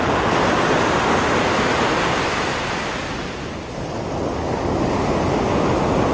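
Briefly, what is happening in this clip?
Pacific Ocean surf breaking on a sandy beach.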